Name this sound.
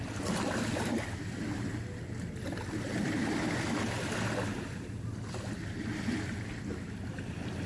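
waves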